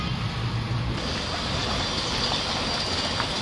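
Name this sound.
vehicle horn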